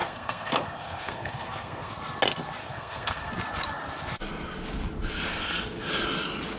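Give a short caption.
Cordless drill boring into a wooden beam overhead.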